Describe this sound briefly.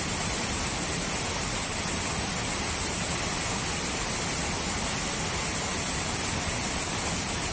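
Waterfall pouring down a rock face into a shallow pool: a loud, steady rush of falling water that does not change.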